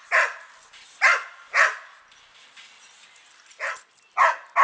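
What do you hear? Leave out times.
Dog barking in rough play: about ten short, sharp barks, mostly in quick pairs.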